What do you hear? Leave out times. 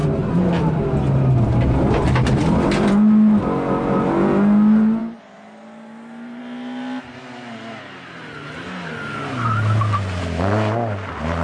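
Citroën Saxo VTS rally car's 1.6-litre four-cylinder engine at full throttle, revs climbing and dropping through gear changes.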